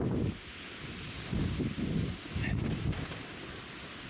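Strong gusty wind buffeting the microphone on an exposed hilltop: an uneven low rumble that comes in gusts, loudest in the first half second and again briefly around the middle.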